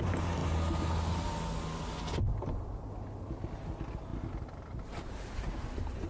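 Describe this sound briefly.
Rear-door electric window of an Opel Grandland GSe running down and back up: a switch click.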